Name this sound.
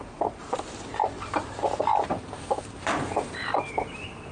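hen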